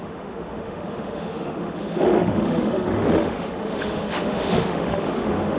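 Big-game lever-drag reel, an 80-wide Shimano Tiagra two-speed, rattling and clicking under the load of a large tuna on the line. The sound grows louder about one and a half seconds in, with short bursts of clicks roughly twice a second.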